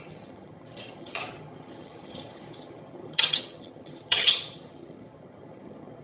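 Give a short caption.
Plastic drafting rulers knocking and clattering against the table and paper as they are put down and picked up: a few short, sharp clacks.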